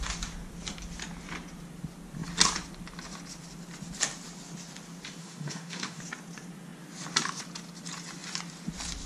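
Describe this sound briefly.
A puppy chewing and pawing at paper banknotes: scattered crinkles and rustles of paper, a few sharper than the rest, over a faint steady hum.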